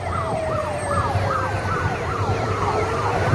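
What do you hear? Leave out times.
Sirens of two fire engines, a Star 266 and a Jelcz 422, running together on an emergency call.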